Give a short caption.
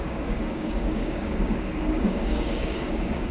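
Passenger train running slowly out of a station, heard from its rear end: a steady low rumble from the moving train.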